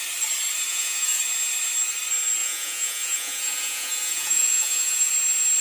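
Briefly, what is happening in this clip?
Handheld hair dryer running steadily with a high motor whine, blowing on long hair.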